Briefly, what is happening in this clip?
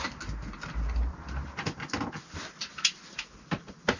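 Pipe clamps being set and tightened on a freshly glued wooden frame: scattered light clicks and knocks of metal clamp heads and jaws against the pipes and the timber.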